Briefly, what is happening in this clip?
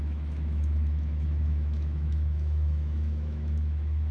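A motor vehicle engine running close by.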